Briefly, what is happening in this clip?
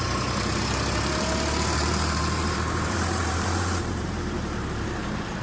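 Farm tractor's diesel engine running as the tractor drives along the road, heard up close from the driver's seat.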